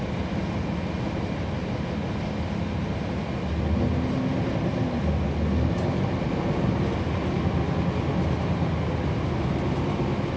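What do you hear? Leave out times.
Cummins ISL9 inline-six diesel engine of a NABI 40-SFW transit bus, heard from on board, running with a steady drone as the bus moves.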